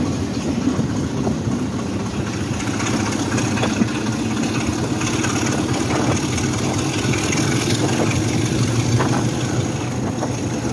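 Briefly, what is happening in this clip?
Diesel locomotive's engine running steadily as it hauls a train, heard close from the coach behind it, over the rumble of wheels on the track with a few sharp clicks from the rails.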